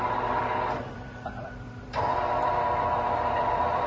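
Motor-driven feeding-unit platform of a carton flexo printer slotter whining as the platform is raised, over the machine's steady low hum. The whine stops about a second in and starts again abruptly about two seconds in.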